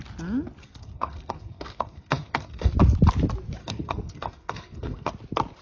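An Arabian horse's hooves striking hard ground in a quick, uneven clip-clop as it is led along at a lively walk. A brief voice sounds near the start, and a low rumble comes about two and a half seconds in.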